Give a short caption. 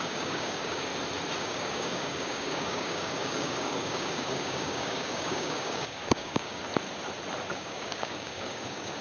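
Steady rain falling on forest leaves.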